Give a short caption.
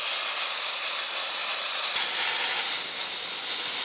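Plasma cutter, a PT31 torch on a Withus MP-200S multi-process welder running on compressed air, cutting through 12 mm steel plate.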